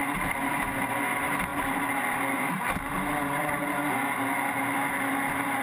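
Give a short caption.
RC speed boat's motor running steadily at close range, heard from a camera mounted on the boat's deck.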